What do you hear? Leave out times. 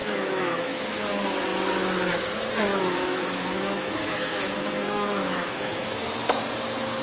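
Commercial upright vacuum cleaner running over an entrance mat, its lower pitch wavering up and down over a steady high whine.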